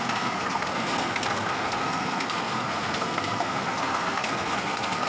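Rain mixed with hail falling: a steady hiss with scattered small ticks of hailstones striking, under a steady high tone.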